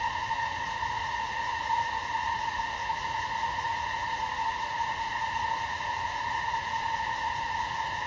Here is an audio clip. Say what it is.
Soundscapes > Urban
wind through the antennas day ambience 1
Northern Cross Radio Telescope ambience recorded with zoom h6 at Medicina Radio Observatory
ambience, antenna, antennas